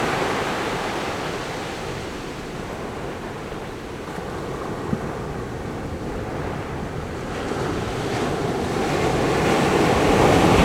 塘后道沙灘, Beigan Township - In the beach
Sound wave, In the beach
Zoom H6 +Rode NT4